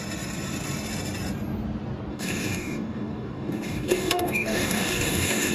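Trenitalia self-service ticket machine printing and dispensing a paper train ticket. The printer runs in three stretches, with a few sharp clicks about four seconds in.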